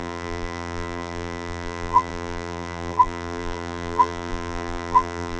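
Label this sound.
film projector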